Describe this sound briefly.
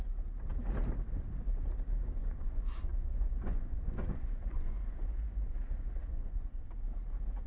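Chevy Silverado 4x4 pickup heard from inside the cab, crawling over a rough rocky dirt road: a steady low rumble of engine and tyres, broken by scattered knocks and rattles as the truck rolls over rocks.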